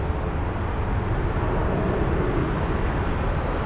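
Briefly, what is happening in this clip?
Boeing 787-10 airliner's jet engines at take-off power: a loud, steady noise through the take-off roll and climb-out.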